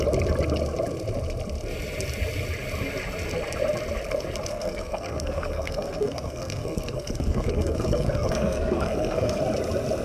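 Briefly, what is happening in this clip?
Underwater sound of scuba divers breathing through their regulators.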